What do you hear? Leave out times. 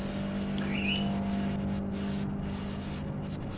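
A steady low mechanical hum, like a motor running.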